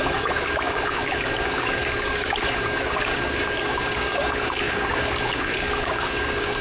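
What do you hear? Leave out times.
Miniature electric water pump running with a steady high whine of its small motor while water pours from its tube.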